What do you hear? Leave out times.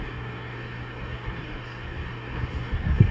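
Black and Decker box fan running with a steady motor hum.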